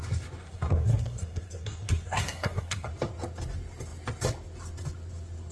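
A handful of light clicks and knocks, about a second apart, of plastic dishwasher filter parts being handled and fitted back into the bottom of a stainless steel tub.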